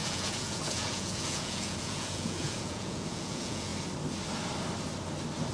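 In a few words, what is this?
fire hose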